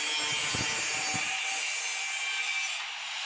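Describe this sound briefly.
Handheld angle grinder with an abrasive disc cutting through a roll-formed steel shutter strip, giving a steady high-pitched grinding screech.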